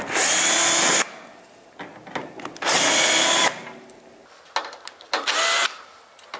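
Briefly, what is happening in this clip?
Cordless drill with a T25 Torx bit backing screws out of a dehumidifier's sheet-metal front grill in a series of separate short runs, about eight. The later runs are briefer, with faint clicks and handling between them.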